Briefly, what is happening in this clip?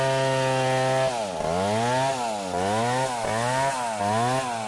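Stihl 070 two-stroke chainsaw running steadily at high revs under load, ripping lengthwise through a log.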